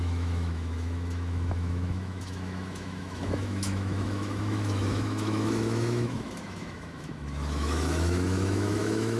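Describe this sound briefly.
A motor vehicle's engine running steadily under way, its low note drifting slowly.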